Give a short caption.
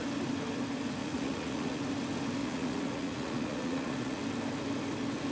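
Heavy diesel engine of a fire department heavy rescue tow truck idling, a steady unchanging hum.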